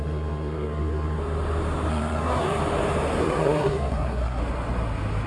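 A bus driving past on a highway: a steady engine drone with tyre and road noise that swells about two and a half to three and a half seconds in as it comes close.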